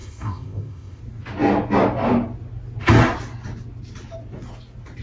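Kitchen handling noises: a few soft rattles, then one sharp knock about three seconds in.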